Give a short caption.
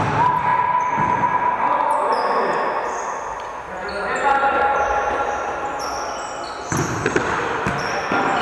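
Indoor futsal game on a hard court: the ball thuds as it is kicked and bounces off the floor, while players shout and call to each other, all echoing in the large hall.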